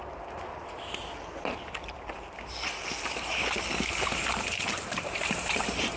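Water hissing and splashing from a garden hose spray nozzle as two boxer dogs bite and lap at the spray. It starts about two and a half seconds in, after a quieter stretch with a sharp click.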